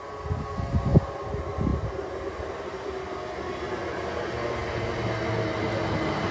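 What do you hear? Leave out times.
A train passing through the station.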